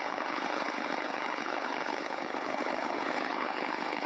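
Steady loud noise from a Sony shortwave radio's speaker: the radio is picking up interference from Powerline (PLC) networking over the house mains wiring.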